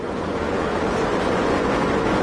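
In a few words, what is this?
background noise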